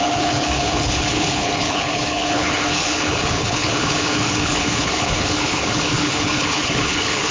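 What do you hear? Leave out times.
Vacuum cleaner running steadily, a rushing hiss with a steady whine, as its hose nozzle sucks up rust flakes and dirt from a corroded car floor pan.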